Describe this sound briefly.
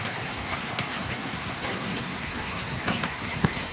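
Tabby kitten purring steadily while its chin is scratched, a low, even rumble under a faint hiss.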